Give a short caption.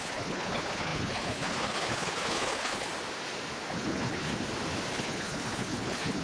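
Hurricane-driven heavy surf crashing and washing against rocky shore and beach, with strong gusty wind buffeting the microphone.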